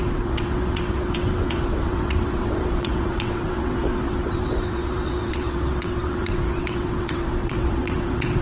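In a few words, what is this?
scissors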